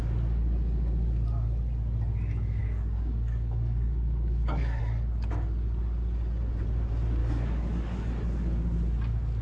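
Fishing party boat's engine running with a steady low hum. A couple of sharp clicks come about four and a half seconds in.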